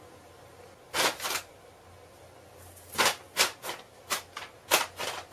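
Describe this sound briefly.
Paper shopping bag rustling and crinkling in short, irregular bursts as a cat moves around inside it.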